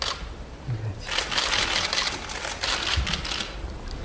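Shutters of many press SLR cameras firing together in rapid overlapping clicks: a few single clicks near the start, then a dense clatter from about one and a half seconds in until nearly the end.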